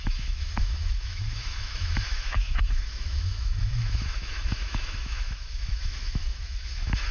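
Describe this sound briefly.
Wind rumbling over a GoPro's microphone while a snowboard slides down the piste, its edge scraping and hissing over the snow.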